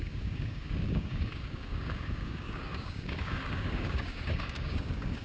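Wind buffeting the microphone as a mountain bike rolls fast down a loose gravel trail, with steady tyre rumble and scattered clicks and rattles from the bike over stones.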